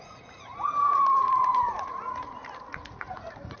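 A loud, high-pitched shout held for about a second, gliding slightly down, rising over the outdoor background noise of a football pitch with scattered short knocks.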